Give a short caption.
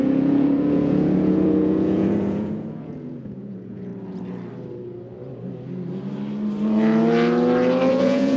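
Ford Sierra RS500's turbocharged 2.0-litre four-cylinder racing engine under hard acceleration.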